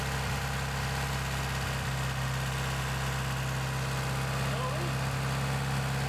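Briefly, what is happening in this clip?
Mitsubishi Lancer Evolution VIII's turbocharged 4G63 inline-four idling steadily on its newly installed fuel system, while its fuel pressure regulator is set at idle.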